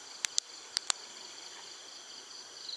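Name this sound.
insects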